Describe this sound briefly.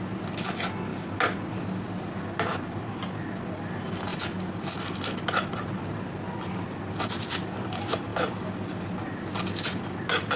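Kitchen knife slicing green chillies on a bamboo cutting board: short, irregular cuts and taps of the blade against the wood.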